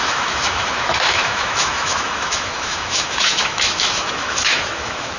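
A stack of Pokémon trading cards being thumbed through in the hand, card sliding over card: faint, irregular soft flicks, roughly one every half second.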